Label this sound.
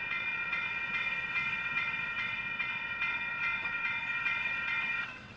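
crossing bell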